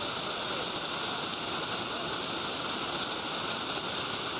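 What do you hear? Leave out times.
Whitewater rapids rushing steadily over boulders, a constant loud river roar.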